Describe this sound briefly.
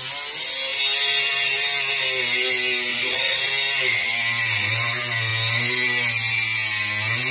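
Handheld rotary tool cutting through M4 threaded bar: a high-speed motor whine that wavers in pitch under load, over a harsh grinding hiss of the disc on the metal.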